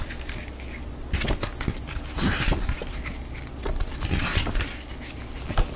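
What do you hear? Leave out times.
Paper rustling as the pages of a printed booklet are handled and turned, with scattered light crinkles and taps.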